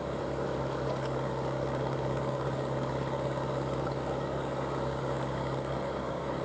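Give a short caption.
Engine of a small track-mounted auger drill rig running steadily.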